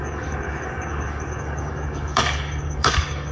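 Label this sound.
chopping blows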